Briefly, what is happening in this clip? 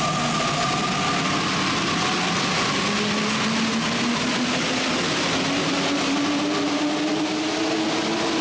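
NS-93 rubber-tyred metro train pulling out of the station and accelerating away. Its motor whine rises steadily in pitch over a constant rush of running noise.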